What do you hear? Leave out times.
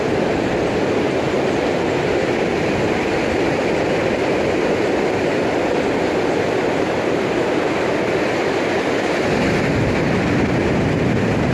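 Small waves breaking and washing up a sandy beach.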